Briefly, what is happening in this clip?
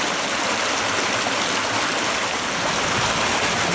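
A shallow stream running over stones, a steady rushing and babbling of water.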